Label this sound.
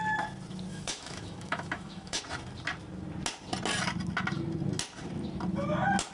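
hammer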